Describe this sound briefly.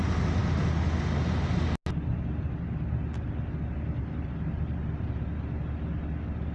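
Car engine and tyre noise heard from inside the cabin while driving, a steady low drone.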